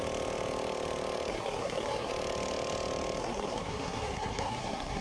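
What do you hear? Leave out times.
Rental go-kart engine running at speed, heard on board.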